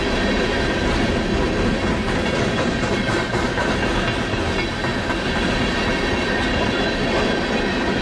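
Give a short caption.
Freight train's hopper cars rolling past close by: a loud, steady rumble of steel wheels on rail with clicking over rail joints and thin high ringing tones from the wheels.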